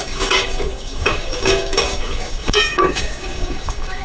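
Metal utensils clinking and scraping in a metal pot of boiled green peas, checked to see if they are cooked: several sharp clinks with a ringing tone, the loudest about three seconds in.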